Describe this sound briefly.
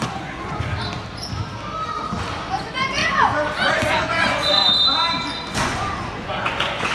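Basketball being dribbled and bouncing on a hardwood court in a large gym, among players' footsteps and voices calling out.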